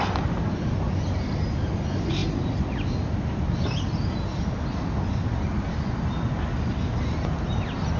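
Open-air ambience: a steady low rumble under scattered short bird chirps and a faint, fast, high insect-like ticking.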